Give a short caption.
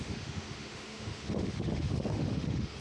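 Steady whir of a bench cooling fan under irregular bursts of low rustling and scraping, handling noise close to the microphone as the camera is moved in on the meter.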